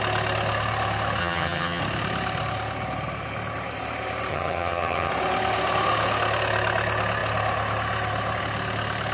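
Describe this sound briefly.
Diesel tractor engines running under load as the tractors drive over dry stalks.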